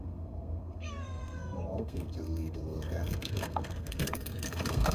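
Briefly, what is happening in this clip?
Two high, falling cries from a household pet.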